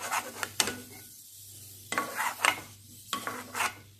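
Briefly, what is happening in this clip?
A spatula stirring and scraping dry fruits frying in ghee in a non-stick pan: irregular knocks and scrapes against the pan over a light sizzle.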